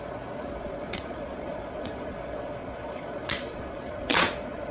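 Photo prints being handled on a tabletop: a couple of faint ticks, then two short sharp paper snaps in the second half, the second the loudest, over a faint steady room hum.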